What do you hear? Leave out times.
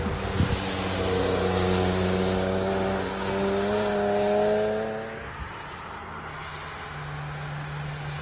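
Cars driven hard through a wet racetrack corner, passing one after another, each engine note rising as the car accelerates out of the bend.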